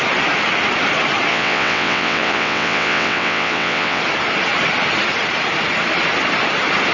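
A large waterfall's heavy curtain of water crashing into its plunge pool, a loud, steady, unbroken rush.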